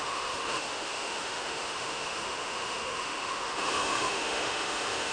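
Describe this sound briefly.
Miele Triflex HX1 cordless stick vacuum running steadily: an even rush of motor and airflow with a faint steady whine.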